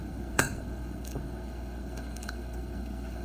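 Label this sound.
fork on bowl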